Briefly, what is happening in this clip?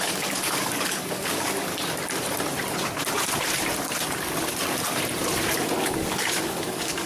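Fillet knife cutting through a fish on a wooden board, with irregular scrapes and clicks, over a steady wash of water noise.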